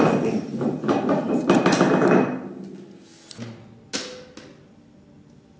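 A sudden crash and clatter of hard objects that dies away over about three seconds, followed by a few sharp clicks.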